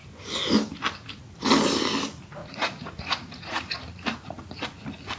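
Eating braised aged kimchi: two wet slurps of about half a second each as long strips are sucked in, then chewing with many short, wet, crunchy clicks.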